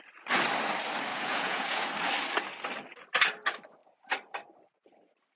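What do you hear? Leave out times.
Dry cattle feed pouring from a bucket. It makes a steady rushing hiss in three spells, the first one loud and the later two quieter, with a few light clinks and knocks in between.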